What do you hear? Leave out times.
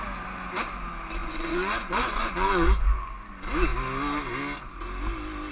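Yamaha Banshee quad's two-stroke twin engine revving up and down while being ridden through sand, running steadier for a stretch mid-way.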